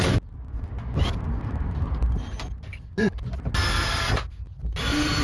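Cordless drill-driver running in two short bursts near the end, each under a second, with a steady motor tone. A loud knock comes just at the start.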